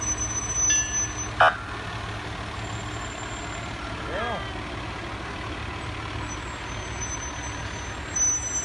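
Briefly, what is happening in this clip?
Fire trucks' engines running in a steady low rumble as the trucks drive slowly past.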